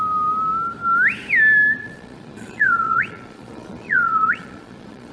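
A person whistling a few clear gliding notes: a long low note that sweeps up sharply at its end, a short higher note, then two quick swoops that dip and rise.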